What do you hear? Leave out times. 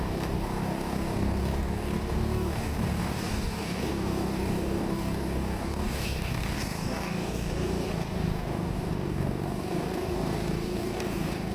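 Go-kart engine running continuously at speed, heard from the driver's seat, its pitch steady with a few brief dips.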